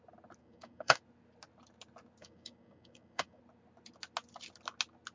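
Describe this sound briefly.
Box cutter blade cutting through a clear plastic blister pack: irregular clicks and crackles of the plastic.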